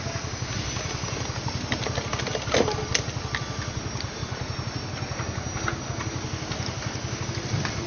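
An engine idling with a steady low throb, with a faint high whine above it. A few sharp knocks and clatters of workshop work cut through, the loudest about two and a half seconds in.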